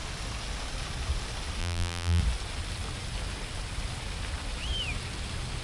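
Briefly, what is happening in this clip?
Steady hiss of splashing fountain water.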